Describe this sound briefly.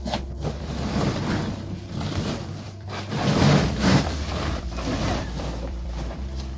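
A large plastic sack rustling and crinkling as it is handled and shaken out, with greens tumbling to the ground.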